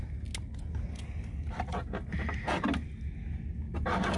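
Handling noise: scattered clicks and scrapes over a steady low rumble, with one louder knock about three seconds in.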